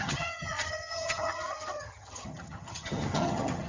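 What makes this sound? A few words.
rooster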